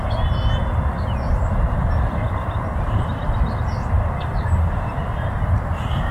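Steady low outdoor rumble with a few faint bird chirps over it.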